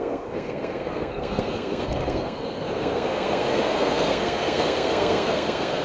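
Wind rushing over the microphone of a paraglider in flight, a steady roar that swells a little louder around the middle.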